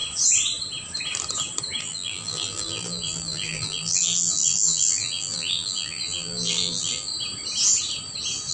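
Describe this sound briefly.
Wild birds calling over a steady insect drone: a continuous high-pitched buzz.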